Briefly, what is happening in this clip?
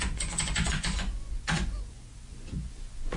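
Typing on a computer keyboard: quick runs of faint key clicks.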